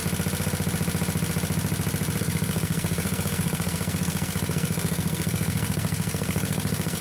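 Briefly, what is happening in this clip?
GY6 big-bore scooter engine, a single-cylinder four-stroke, idling steadily through a free-flow exhaust. Meanwhile its carburettor's air-fuel screw is turned half a turn counterclockwise to richen the mixture.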